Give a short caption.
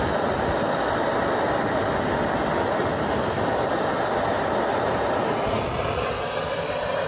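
Handheld cartridge gas blowtorch burning with a steady hiss, its flame held on the collar of a van's front lower suspension arm to heat it and free a seized ball joint from a wedged-in ball joint splitter.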